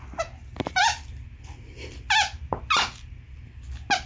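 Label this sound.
squeaky toy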